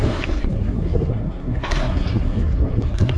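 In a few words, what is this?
wind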